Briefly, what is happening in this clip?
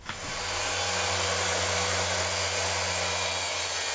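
Wood being worked by hand.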